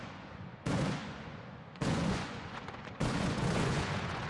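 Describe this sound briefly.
Daytime aerial firework shells exploding. A low rumble fades out.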